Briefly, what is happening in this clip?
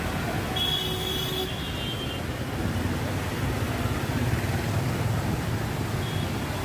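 Road traffic in flooded streets: a steady low rumble of engines and tyres on a waterlogged road.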